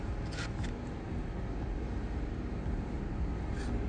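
Fingertips pressing seeds into damp sand mixed with planting gel in a plastic pot, giving a few faint, brief gritty scratches, about half a second in and again near the end. A steady low hum runs underneath.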